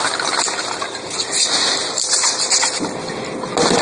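Hands digging through polystyrene packing peanuts in a cardboard box: irregular rustling and crackling with scattered light clicks, and a brief louder knock near the end.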